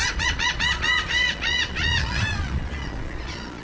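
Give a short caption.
A gull calling over the beach.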